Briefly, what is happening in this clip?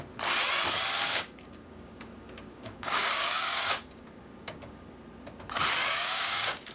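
Cordless drill-driver backing screws out of a PlayStation 3's metal shielding.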